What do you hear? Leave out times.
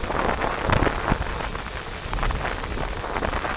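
Wind buffeting the microphone of a bicycle-mounted camera while riding, with frequent short knocks and rattles from the road surface.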